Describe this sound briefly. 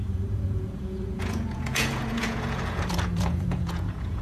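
Inkjet printer starting a print job.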